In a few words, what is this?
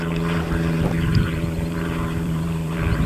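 dog whistle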